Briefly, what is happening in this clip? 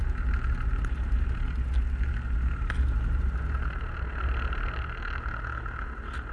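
Underwater noise picked up by a camera on a bottom trawl net under tow: a steady low rumble with a constant higher hum and a few sharp clicks.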